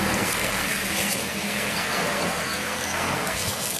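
Steady rush of flowing river water, with the low hum of a 4WD's idling engine fading out within the first second or so.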